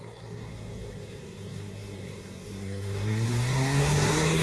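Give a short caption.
Small youth dirt bike engine running.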